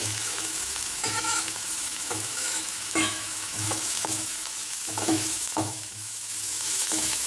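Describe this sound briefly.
Chopped onion and capsicum sizzling in oil as they are sautéed in a stainless steel kadai, with a slotted steel spoon scraping and clinking against the pan as it stirs.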